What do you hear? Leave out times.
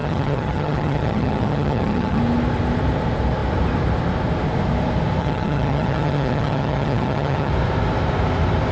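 Steady street traffic noise: vehicle engines running and passing.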